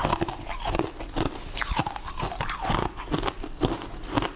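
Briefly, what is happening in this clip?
Frozen flavoured ice being bitten and chewed close to a clip-on microphone: a dense, continuous run of sharp crunches and cracks.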